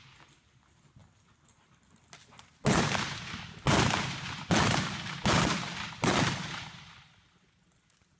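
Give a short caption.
Single-action revolvers firing blanks from a galloping horse, about ten sharp shots in quick runs, each ringing in an indoor arena.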